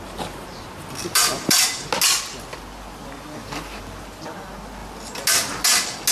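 Fencing sabres clashing blade on blade in a bout: three quick sharp strikes about a second in, then another run of three near the end.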